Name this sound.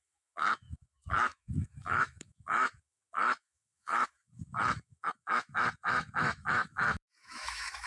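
duck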